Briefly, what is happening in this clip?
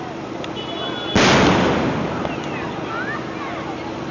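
Aerial firework shells bursting in the sky.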